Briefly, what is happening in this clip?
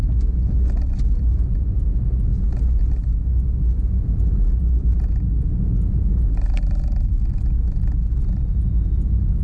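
Steady low rumble of a car driving, heard from inside its cabin: engine and tyre noise at an even level, with a few faint clicks.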